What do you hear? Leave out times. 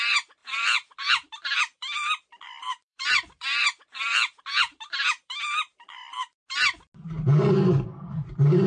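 A sleeping lion snoring.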